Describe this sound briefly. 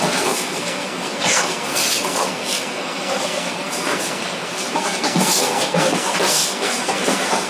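Scattered thumps and scuffs from two people sparring: punches and clinch contact, with bare feet shuffling on a concrete floor.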